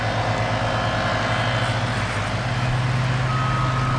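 A steady low engine hum that grows louder about two and a half seconds in, with a steady high beep starting near the end.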